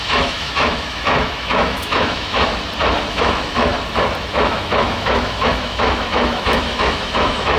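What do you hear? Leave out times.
Steam locomotive pulling a train.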